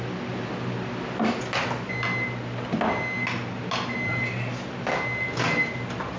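A microwave oven heating bait plastic beeps several short high tones over a steady low hum, while a string of sharp metallic clicks and knocks comes from clamps being worked on an aluminium bait mould.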